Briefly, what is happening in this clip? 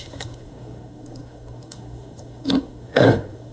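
Black tape being peeled off a plastic pipe tube, crackling and tearing in short bits.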